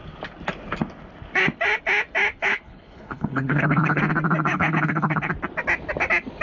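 Duck quacking: a run of five quick, loud quacks about a second in, then a long fast buzzy chatter and a few more quick quacks near the end.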